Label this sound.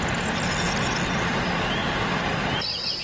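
freight train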